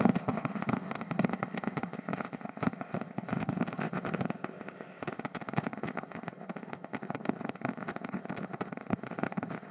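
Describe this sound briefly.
Fireworks display.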